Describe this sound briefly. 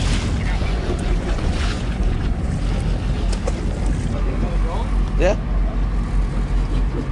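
Steady low rumble of the sportfishing boat's diesel engines running.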